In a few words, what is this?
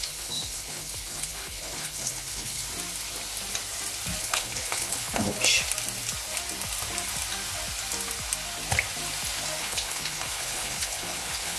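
frying food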